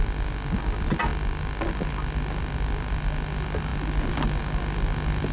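Low steady electrical hum, a pause with nothing much else. Two faint clicks come about a second in and again a little past four seconds.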